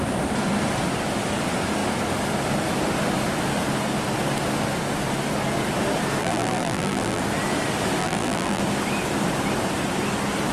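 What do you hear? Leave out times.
Ocean surf breaking and washing around coastal rocks: a loud, steady rush of waves with no pauses.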